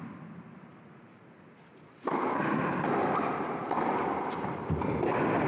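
One sharp knock at the start. About two seconds in, a crowd breaks into loud applause, which swells again near the end.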